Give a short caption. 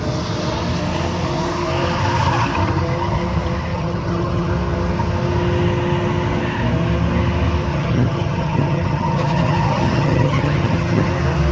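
Drift cars running hard: engines revving up and down in waves over the squeal and skid of sliding tyres.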